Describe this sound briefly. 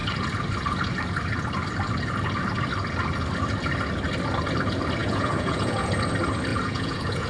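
Small brook trickling and splashing steadily over a shallow bed.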